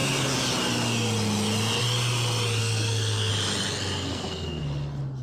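Engine of a Zamyad pickup loaded with fuel cans running hard close by, its pitch wavering, then fading away about four and a half seconds in.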